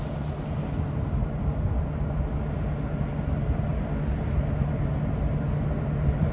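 Approaching diesel freight locomotives, led by an EMD GP38-2 with its 16-cylinder two-stroke engine, giving a steady low rumble that grows slowly louder as they near.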